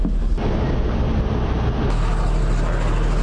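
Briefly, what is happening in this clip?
Bus engine and road noise heard from inside a moving bus: a steady, heavy low rumble, with voices in the background.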